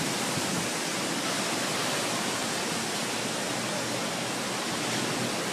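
Heavy thunderstorm rain pouring down in a steady, even hiss.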